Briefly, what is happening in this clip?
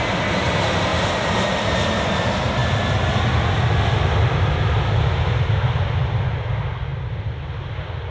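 Airbus A330-200 airliner's twin turbofan engines at takeoff power on the takeoff roll, the noise building as the aircraft passes close by, with a whine that slides down in pitch as it goes past.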